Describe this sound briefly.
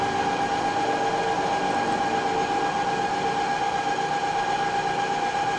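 Moore jig borer spindle running at about 3,500 rpm with a steady whine.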